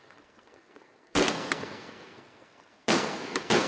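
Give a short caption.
Russkaya Pirotekhnika "Neon 36" fireworks cake (36 shots, 1.25-inch calibre) firing shot after shot.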